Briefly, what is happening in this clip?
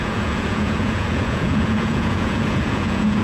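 Passenger train running on the rails, heard from inside the carriage: a steady low rumble of wheels and running gear.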